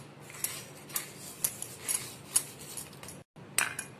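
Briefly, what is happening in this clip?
A spoon clinking and scraping against a steel bowl and a ceramic plate while ghee is spread over stacked rotis: scattered light clicks.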